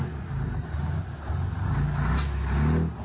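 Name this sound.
diesel engine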